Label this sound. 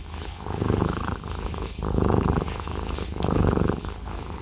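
cat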